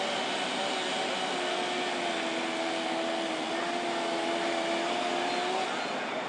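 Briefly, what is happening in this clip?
Fireground noise.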